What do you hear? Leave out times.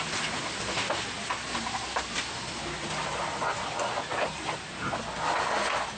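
A knife cutting into a raw bitter gourd held in the hand: irregular crisp cuts and scrapes.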